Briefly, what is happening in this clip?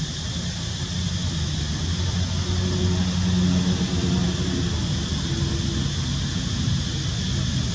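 Steady high-pitched drone of a forest insect chorus, unbroken, with a low murmur underneath.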